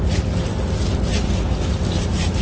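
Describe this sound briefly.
A plastic food-prep glove crinkling in short scratchy rustles as a hand pulls apart cooked soy sauce chicken, over a steady low hum.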